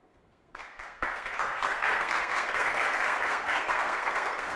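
Audience applauding: a few scattered claps about a second in, quickly swelling into steady applause.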